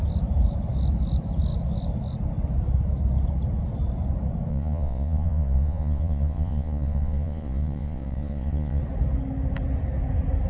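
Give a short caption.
Insects trilling steadily.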